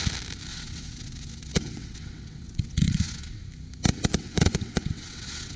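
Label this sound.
fireworks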